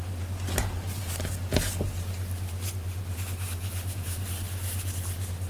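A steady low hum with a few light knocks, the loudest about one and a half seconds in, then faint rustling as a feathered cat toy is handled.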